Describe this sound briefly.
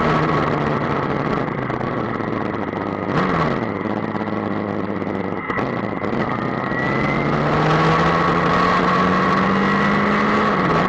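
Yamaha FZ6 S2's 600 cc inline-four engine running under way.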